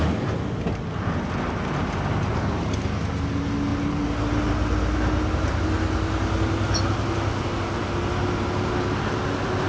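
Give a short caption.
Inside a moving bus: steady engine and road noise, with a whine that climbs slowly in pitch several times.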